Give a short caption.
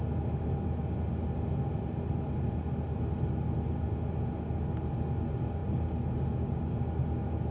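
ADL Enviro 400 Hybrid double-decker bus heard from inside its cabin: a steady low rumble with a constant thin whine while it waits in traffic.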